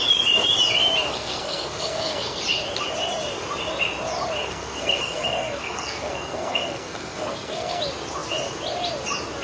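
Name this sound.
dove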